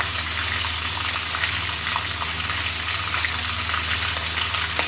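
Shrimp deep-frying in hot oil in a wok: a steady sizzle with scattered small pops and crackles. A steady low hum runs underneath.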